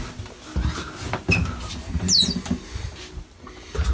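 Scattered knocks, rustles and low thuds of someone moving and handling things in a small cabin, with one short, high squeak falling in pitch a little over two seconds in.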